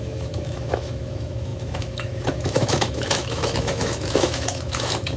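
Crinkling and rustling of a box of bear-shaped graham crackers being handled as a hand reaches in, with a burst of crackly clicks in the second half.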